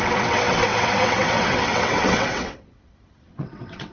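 Built-in ceramic grinder of a Philips EP2220 fully automatic espresso machine grinding coffee beans for an espresso: a steady grinding noise with a low hum that cuts off abruptly about two and a half seconds in. A couple of faint clicks follow near the end.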